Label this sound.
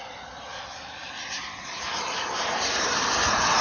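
model jet turbine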